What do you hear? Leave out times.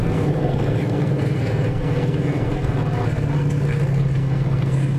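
Several demolition derby trucks' engines running on and off the throttle, a loud, mostly steady drone whose pitch shifts slightly, with voices mixed in.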